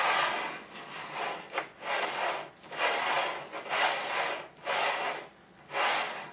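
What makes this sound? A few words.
can scraping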